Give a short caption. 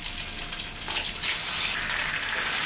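Egg frying with mayonnaise and ketchup in a small rectangular tamagoyaki pan.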